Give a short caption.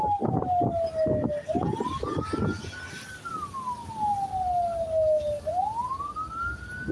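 A vehicle siren wailing on a slow cycle: each wail rises quickly.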